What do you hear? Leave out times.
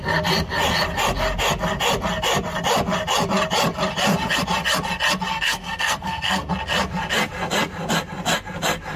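Rasp filing a wooden hatchet handle to shape, in quick, even back-and-forth strokes that keep up steadily.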